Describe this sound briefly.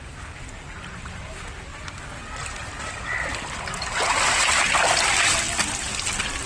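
Shallow water splashing and trickling as someone wades out of it with a wet cast net.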